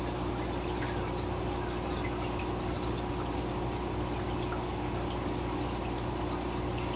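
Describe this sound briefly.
Aquarium water bubbling and trickling from air-driven bubble curtains, with many tiny bubble pops, over a steady low hum.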